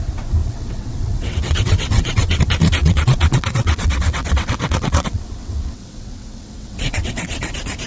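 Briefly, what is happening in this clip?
Nail file rasping across the edges of natural fingernails in quick back-and-forth strokes, shaping the nails.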